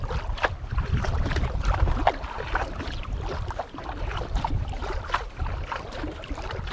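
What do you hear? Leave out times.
Water swishing and lapping along a moving sea kayak, with wind rumbling steadily on the microphone.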